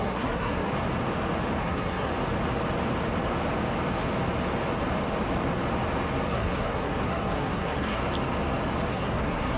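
Steady traffic noise: a continuous rumble of vehicles with no distinct events.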